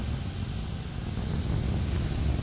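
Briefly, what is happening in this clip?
Atlas V rocket climbing under the thrust of its RD-180 main engine.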